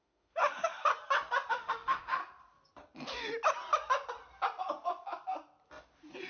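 A young man laughing hard: two loud bouts of quick, rhythmic ha-ha pulses, starting about half a second in, with a short break between them.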